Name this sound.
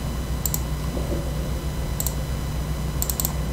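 computer mouse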